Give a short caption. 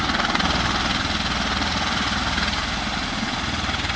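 Steady engine and rotor rumble of a V-22 Osprey tiltrotor running nearby, mixed with a broad rushing hiss.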